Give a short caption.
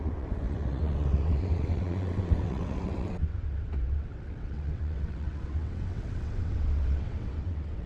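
City street traffic noise.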